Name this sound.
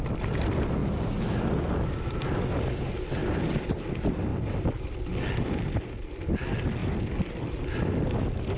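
wind noise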